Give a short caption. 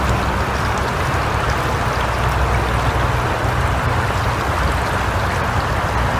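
Creek water flowing steadily over and around rocks, an even rushing noise.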